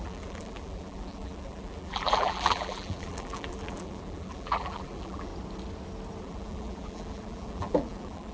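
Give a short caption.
A hooked largemouth bass splashing at the surface beside the boat as it is played in, five short splashes.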